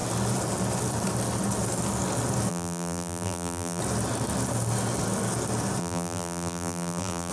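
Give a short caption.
Marinated duck meat sizzling steadily on a round tabletop barbecue grill, over a steady low hum. Scattered sharp clicks of metal tongs against the grill grate as the pieces are turned.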